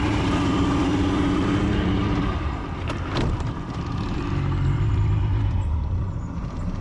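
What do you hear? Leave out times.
Yamaha 50 tiller outboard motor running under way.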